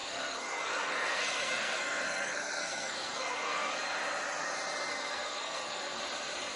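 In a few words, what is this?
hair dryer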